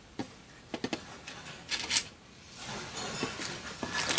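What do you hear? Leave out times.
Hands handling paper die-cuts and a clear plastic storage case: light paper rustling with scattered small clicks and taps.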